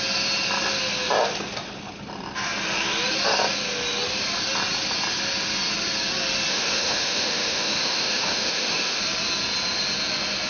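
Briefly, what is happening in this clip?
Air Hogs Helix 360 single-rotor RC toy helicopter's small electric motor and rotor whining steadily in flight, the pitch wavering slightly.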